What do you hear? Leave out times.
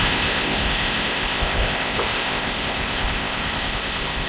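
Steady hiss of steam escaping from a standing GWR Castle class 4-6-0 steam locomotive, No. 7029 Clun Castle.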